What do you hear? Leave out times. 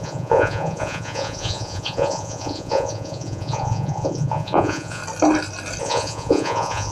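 Pointed gourd pieces sizzling in hot oil in a frying pan while a silicone spatula lifts them out, with scattered soft knocks and scrapes of the spatula on the pan.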